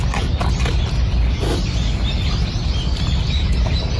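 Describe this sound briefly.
Outdoor background noise with a steady low hum and scattered short clicks and taps.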